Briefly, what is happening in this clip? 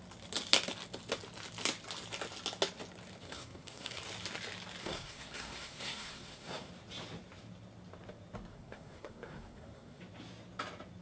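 Plastic wrapping on a pack of trading cards crinkling and tearing as it is handled and opened, in irregular crackles and rustles.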